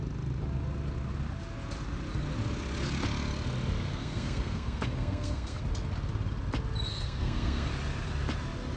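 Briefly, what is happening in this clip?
Road vehicle noise.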